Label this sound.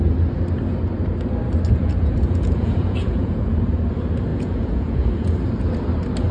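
station rumble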